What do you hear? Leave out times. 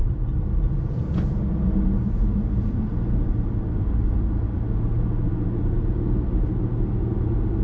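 Car running, recorded inside the cabin: a steady low hum while it stands.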